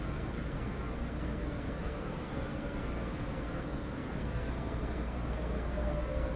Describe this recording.
Station Message Broadcast, At the station platform